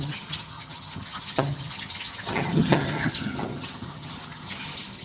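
A few short knocks from metal pump parts being handled and fitted, over a steady background hiss.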